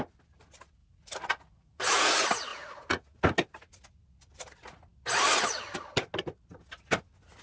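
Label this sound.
miter saw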